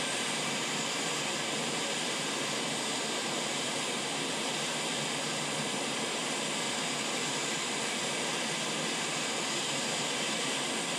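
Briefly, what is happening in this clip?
Steady hiss of air from a hot air rework station nozzle, set to 60% airflow at 480 degrees, blowing on a surface-mount MOSFET to melt its solder while the chip is soldered back onto the board.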